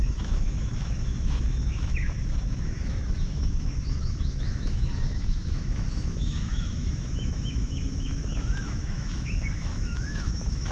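Birds chirping and calling in the trees, their short notes coming thicker through the second half, including a quick run of repeated notes and a few rising-and-falling calls near the end. Under them, a walker's footsteps on the paved path and a steady low rumble.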